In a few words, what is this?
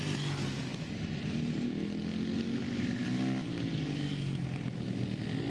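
motorcycle engine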